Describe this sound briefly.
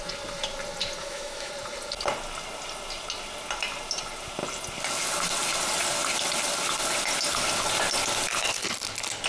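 Homemade potato chips being bitten and chewed.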